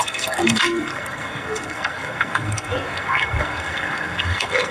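Guinea pigs chewing lettuce leaves: faint, irregular crisp crunching clicks, with one sharper click about a second in and another near the end.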